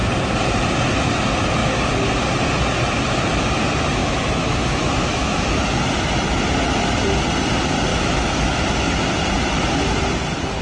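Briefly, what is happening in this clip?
Rainbow Falls.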